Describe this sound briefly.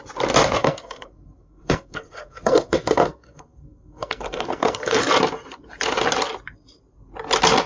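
Hard plastic pieces of a Minnie Mouse toy kitchen playset (pot lids, cups, the carry case) being picked up, set down and knocked together, in short clattering bursts with brief pauses between them.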